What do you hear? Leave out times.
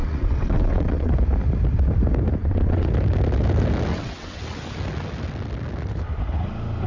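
Small Kawasaki Ninja sport bike riding at road speed, its engine heard under loud road and wind rush.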